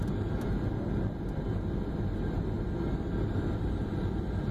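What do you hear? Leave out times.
Airliner cabin noise on final approach: a steady low rumble of jet engines and rushing air heard inside the cabin.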